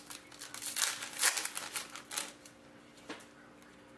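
Foil trading-card packs crinkling and cards flicking against each other as they are handled: a quick run of rustles over the first two and a half seconds, then a single tick about three seconds in.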